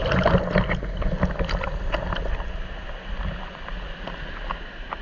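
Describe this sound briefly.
Shallow sea surf washing around a camera held at the water's surface: a steady muffled sloshing and gurgling, with about five louder rushing surges as waves break over it.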